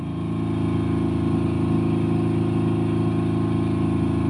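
A small engine aboard a fishing boat running steadily at an even speed, a constant low hum with a faint steady whine above it.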